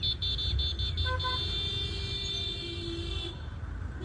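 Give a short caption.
Vehicle horns honking in long held blasts.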